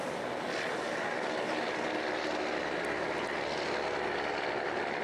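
Pink Line monorail train (Bombardier Innovia Monorail 300) passing on its curved elevated guideway: a steady whirring of its rubber tyres and electric traction motors, loudest around the middle as it comes closest.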